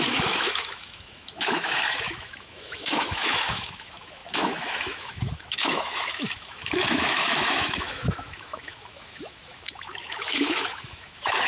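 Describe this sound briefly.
Water splashing again and again, at irregular intervals, as a person wading waist-deep in a river lunges and thrashes forward into the water.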